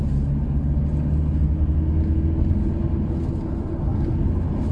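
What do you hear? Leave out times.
Toyota Hilux pickup being driven.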